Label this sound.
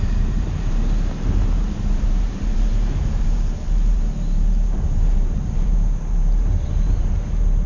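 rumble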